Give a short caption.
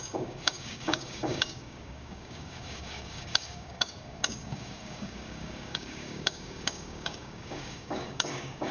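Irregular sharp taps and clicks.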